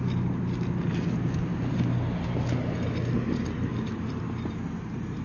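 A steady low engine hum runs throughout, with faint scrapes and clicks from a hand digger working in soil and grass roots.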